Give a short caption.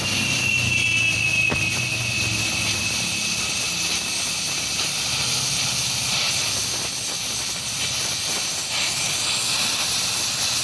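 Gas-welding torch flame hissing steadily as filler rod is run along a weld bead on a steel pipe, with a few sharp clicks.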